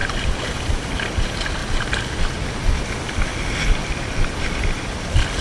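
Water splashing in irregular bursts as a hooked fish thrashes at the surface near the bank, over a low wind rumble on the microphone.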